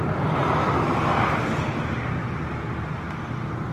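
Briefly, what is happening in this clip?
An engine idling steadily.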